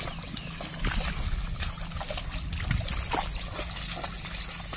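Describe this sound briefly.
Hooves of a pair of bullocks and a plough sloshing and splashing through flooded paddy mud, in short, irregular splashes.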